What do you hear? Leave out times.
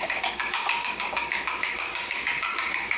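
Eggs being beaten by hand in a small bowl.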